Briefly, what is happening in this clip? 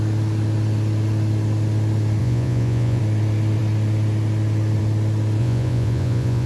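Propeller aircraft's engine droning steadily in the cabin with a deep hum.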